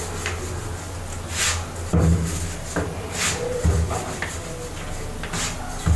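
Wooden rolling pin rolling out atta dough on a wooden board: a low rumble as it rolls, and several wooden knocks as it is set down and lifted, the loudest about two seconds in.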